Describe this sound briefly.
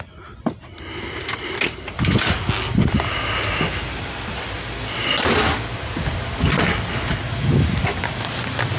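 A door opening and closing, with footsteps and handling noise, and a string of knocks and thumps.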